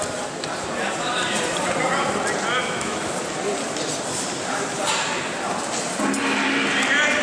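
Many voices talking and calling out at once in a large, echoing sports hall around a judo bout, with several short loud shouts cutting through the hubbub.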